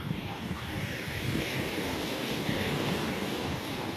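Surf washing onto a sandy beach as a steady rush, with wind buffeting the microphone.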